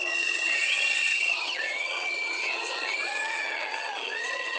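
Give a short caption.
A loud protest crowd shouting and whistling.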